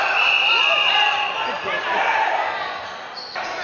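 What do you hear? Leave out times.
Gym noise at a youth basketball game: shouting and cheering voices with a basketball bouncing on the hardwood, echoing in a large hall.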